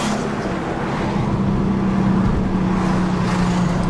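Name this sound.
car engine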